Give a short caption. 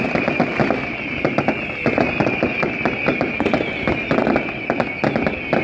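Aerial fireworks going off in rapid, unbroken succession: many bangs and crackles overlap with no pause, over a steady high-pitched hiss.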